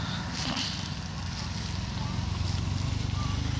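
Honda underbone motorcycle engine running low and steady, growing louder as the bike rides up close near the end. There is a brief sharp noise about half a second in.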